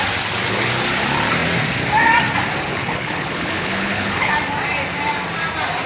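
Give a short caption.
Traffic running through a flooded street: a low engine rumble under a steady wash of noise, with indistinct voices coming and going.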